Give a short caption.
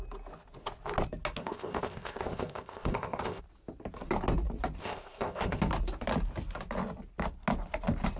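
Plastic door scuff plates of a Ford F-250 Super Duty being pried up with a trim removal tool: an irregular string of clicks and knocks as the snap-in clips pop loose and the plastic plate knocks against the door sill.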